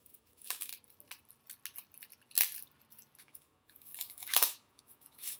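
Clicks, scrapes and crinkles of eating utensils and packaging as a small sweet potato pie is broken into pieces, with two louder sharp snaps, one about halfway through and one near the end.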